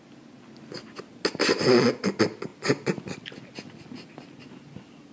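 Rustling and scratching noises as a cat moves about on a fleece pet bed, loudest about a second in, then a run of sharp clicks that thin out.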